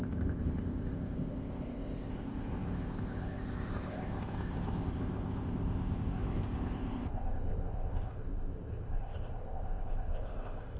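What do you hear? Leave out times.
Diesel engine of heavy equipment running steadily.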